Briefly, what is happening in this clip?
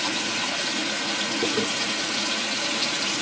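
Bathroom sink tap running steadily, water splashing into the basin.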